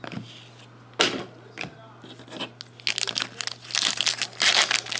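A few light clicks and taps as cards are handled, then a trading-card pack being torn open with its wrapper crinkling loudly over the last two seconds or so.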